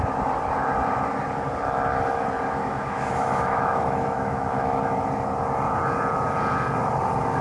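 Vietnamese humming kites droning in strong wind: a steady drone of several close tones from the hummers slung beneath the kites, swelling a little and easing. An uneven low rumble of wind runs under it.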